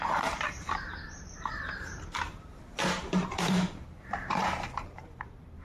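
Plastic audio cassette cases being handled, giving irregular clicks and clacks as they knock together.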